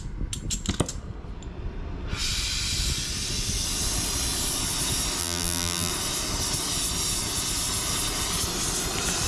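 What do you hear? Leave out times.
A handheld gas torch clicks a few times.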